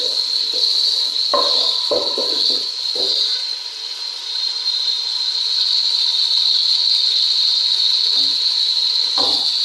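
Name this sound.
frying food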